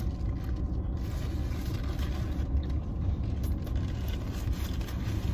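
Two people chewing big mouthfuls of bacon cheeseburger, with faint small crunches and rustles of the paper wrappers.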